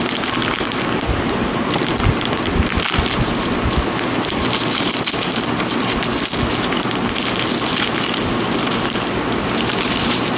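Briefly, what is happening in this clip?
Scattered small metallic clicks and clinks as fingers fit a treble hook and split ring onto a bottle-cap fishing lure, with an occasional rustle of a plastic hook packet.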